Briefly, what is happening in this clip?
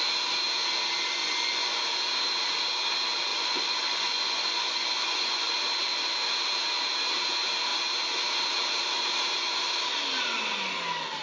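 Wet and dry vacuum cleaner motor running steadily with a high whine while drawing plaster dust through a water-filled filtration bucket.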